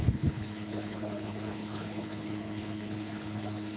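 Steady mechanical hum with a low even tone from an automatic transmission fluid exchange machine pumping ATF in and out of the transmission while the car's engine idles, near the end of an equal-exchange cycle.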